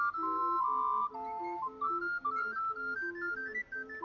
de Mayo, Centro histórico de Puebla, Puebla, Pue., Mexique - Puebla - Mexique
Puebla - Mexique
Ambiance sonore à l'entrée de la rue 5 de Mayo
Puebla, México, September 2019